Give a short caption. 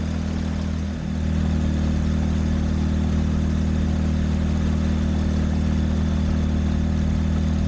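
Light-aircraft piston engine of a Virus SW ultralight running steadily at low power.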